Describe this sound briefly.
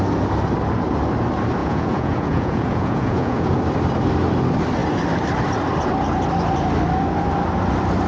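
Racing go-kart running flat out on track, its motor note rising and falling as it speeds up and slows for the corners, over a constant rush of noise.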